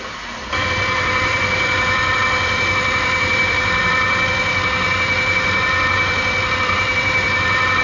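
A machine running with a steady hum and a constant whine of several held tones. It starts abruptly about half a second in and stops just before the end.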